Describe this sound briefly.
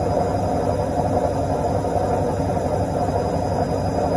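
Front-loading washing machine running its spin cycle, a steady, even mechanical whir from the spinning drum and motor.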